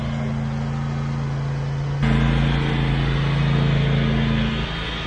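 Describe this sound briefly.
John Deere S130 lawn tractor's V-twin engine running with a steady even hum as the tractor pushes snow with its front plow blade.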